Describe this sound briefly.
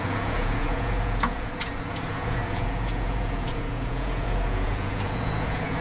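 Tractor engine running steadily as heard from inside the cab while driving, with a few light clicks and rattles.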